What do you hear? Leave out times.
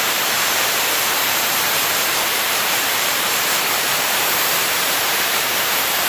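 Optima Steamer steam gun blasting a jet of steam against a brick wall: a loud, steady hiss.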